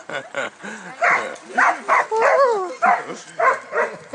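Dog barking and yelping in play, a quick run of short, pitched barks with a longer call that slides in pitch about two seconds in.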